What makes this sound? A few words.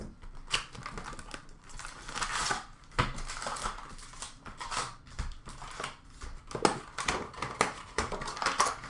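card pack wrapper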